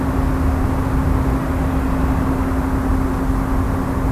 Ulica heroja Jevtiča, Maribor, Slovenia - corners for one minute
one minute for this corner: ulica heroja Jevtiča 4
20 August 2012, ~20:00